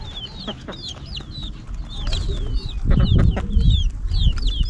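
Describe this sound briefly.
Chickens calling.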